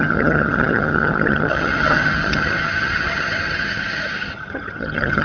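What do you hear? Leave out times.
Scuba regulator breathing heard underwater.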